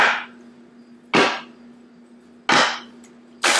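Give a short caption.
A deck of tarot cards being shuffled by hand.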